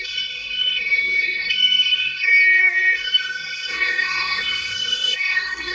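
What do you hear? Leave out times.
A German emergency vehicle's two-tone siren (Martinshorn) goes by.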